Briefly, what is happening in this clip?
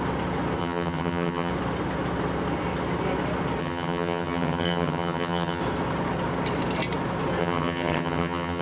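Truck engine idling steadily.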